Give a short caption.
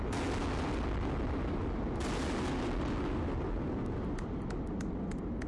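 Explosive demolition of the concrete cooling towers: blasting charges and the towers collapsing make a loud, distorting rumble.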